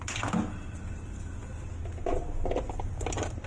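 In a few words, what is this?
plug and switches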